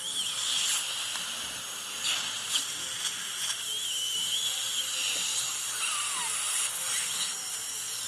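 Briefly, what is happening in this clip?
Dental equipment in the patient's mouth hissing and whining steadily during a tooth extraction, with wavering high squeals.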